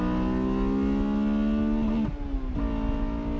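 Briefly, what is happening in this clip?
Honda S2000's high-revving four-cylinder engine through a J's Racing 60RS cat-back exhaust, heard from the open-top cabin on a full-throttle pull.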